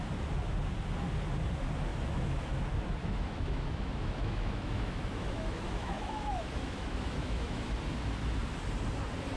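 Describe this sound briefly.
Seljalandsfoss, a waterfall dropping about 60 metres, pouring down close by: a loud, steady rush of falling water.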